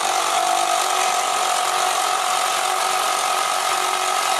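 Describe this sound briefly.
Mechanism of a 1989 TOMY toy biplane whirring steadily as it drives the propeller, a small motor and plastic gears giving a buzzing hum.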